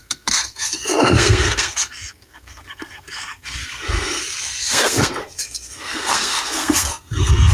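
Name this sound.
paper pages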